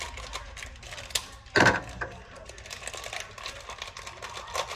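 Irregular small clicks and taps from things being handled in a kitchen, with one louder knock a little under two seconds in.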